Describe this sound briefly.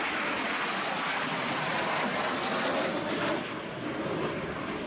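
Two EAV-8B+ Harrier II jets flying past in formation.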